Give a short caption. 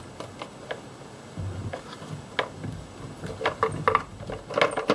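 Light clicks and knocks of hand work on a plastic air filter box.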